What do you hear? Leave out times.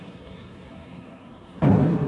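Steady background noise with no clear source.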